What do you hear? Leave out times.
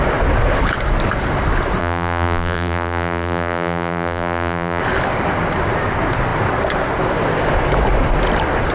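Shallow water sloshing and splashing steadily, with scattered small clicks and splashes.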